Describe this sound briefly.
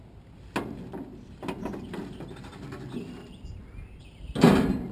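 Aluminium foil pan scraping and crinkling as it is shifted by hand on a grill's metal grate.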